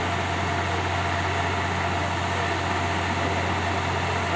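Diesel engine of an Aizu Railway railcar idling steadily with the train standing at the platform. It is a constant low hum with an even mechanical drone above it.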